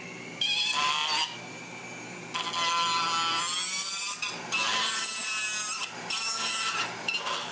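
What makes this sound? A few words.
rotary tool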